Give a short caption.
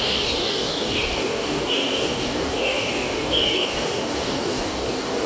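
Nature ambience: a steady rush of flowing water with birds chirping and trilling in short repeated phrases.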